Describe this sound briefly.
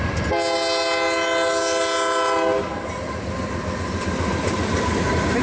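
Union Pacific diesel locomotive's air horn sounding a long, a short and a long blast for a grade crossing, over the rapid ticking of the crossing bell.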